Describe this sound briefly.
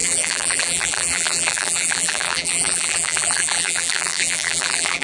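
Aerosol spray paint can hissing in short bursts, on and off, as paint goes onto a car's metal hood.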